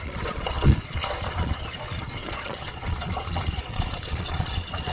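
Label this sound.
pouring water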